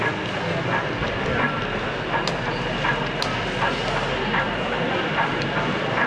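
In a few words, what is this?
model locomotive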